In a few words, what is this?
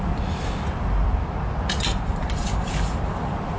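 hedge trimmer parts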